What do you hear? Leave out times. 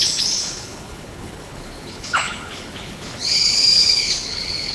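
Birdsong: repeated high chirps and trills.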